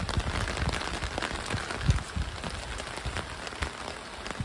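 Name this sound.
rain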